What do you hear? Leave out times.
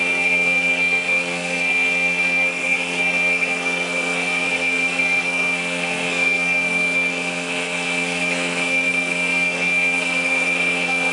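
PAUL K3U800 multi-rip saw running steadily without cutting: an even motor hum with a high-pitched whine and no changes in load.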